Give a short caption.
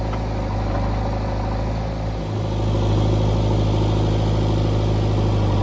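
Diesel tractor engine idling close by, a steady low drone whose note shifts a few times, with a few sharp clicks.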